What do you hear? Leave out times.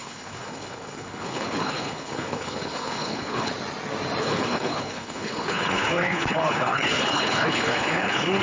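Military field-radio channel between messages: hiss and static with a faint, garbled voice underneath.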